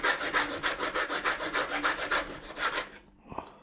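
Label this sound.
angle grinder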